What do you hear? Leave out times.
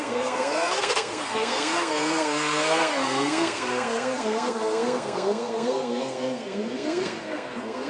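Drift car's engine revving up and down over and over as it slides.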